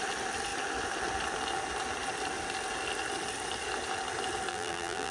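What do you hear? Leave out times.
Water pouring into the rain barrel system's PVC diverter pipe as it is filled.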